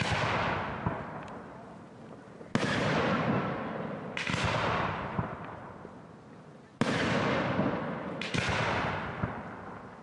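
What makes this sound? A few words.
fireworks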